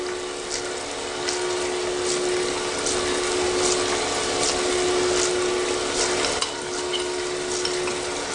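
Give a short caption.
Automatic gold panning machine running: a steady hum from the machine while recirculated water splashes off the rotating spiral pan into the tub below, with a few light clicks.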